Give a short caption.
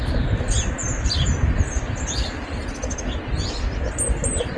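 Small songbirds chirping and singing in quick, repeated high notes over a steady low rumble.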